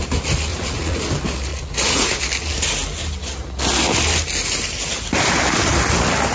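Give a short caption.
Cardboard box being opened by hand and its plastic air-cushion packing rustling and crinkling, in a few noisy bursts.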